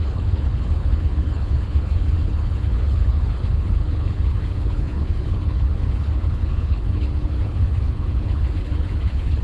mechanisches laufband für fussgänger auf stadtbrücke, morgens
soundmap nrw
- social ambiences, topographic field recordings